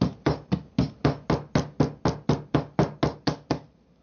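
A one-pound soap loaf mold filled with raw soap batter being rapped repeatedly on a stone countertop, about four sharp knocks a second, stopping just before the end. The tapping settles the batter and brings up trapped air bubbles.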